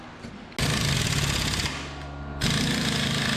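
Impact wrench hammering on old, stubborn leaf-spring U-bolt nuts on a truck's rear axle. It starts suddenly about half a second in, eases off briefly and then hammers again at full force.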